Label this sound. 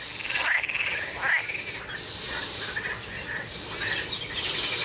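frog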